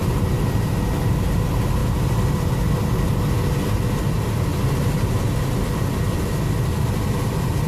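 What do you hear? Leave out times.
Helicopter in level flight heard from inside the cabin: a loud, steady rotor and engine din with a thin steady whine above it.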